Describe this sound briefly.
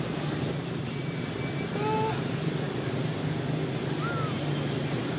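Steady outdoor background noise with a low hum, like distant traffic.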